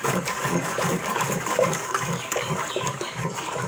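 Liquid sloshing in an enamel pot as a plastic ladle stirs sugar into hibiscus-and-strawberry water, in even strokes about three times a second, with a few light knocks of the ladle against the pot.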